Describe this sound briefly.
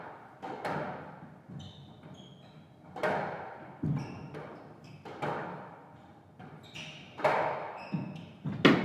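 Squash rally.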